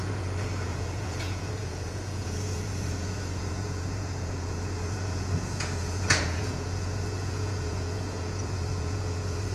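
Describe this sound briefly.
Hitachi hydraulic excavator's diesel engine running steadily under digging load.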